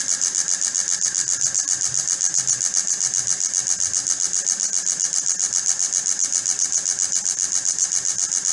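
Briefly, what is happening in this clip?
Motor-driven oil friction tester running under a stack of load weights.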